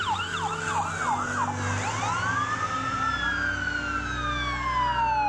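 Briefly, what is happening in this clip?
Fire apparatus sirens passing in convoy, overlapping wails and yelps.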